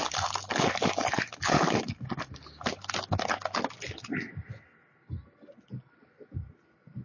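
A trading-card pack wrapper being torn open and crinkled, a dense crackling for about the first four seconds, then only a few soft clicks and rustles as the cards are handled.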